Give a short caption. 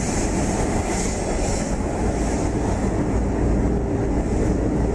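Steady low rumble of a car on the move, engine and tyre noise heard from inside the cabin.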